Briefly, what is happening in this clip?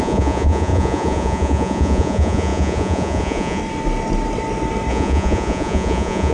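Model train running along the layout track, heard from a camera riding on one of its cars.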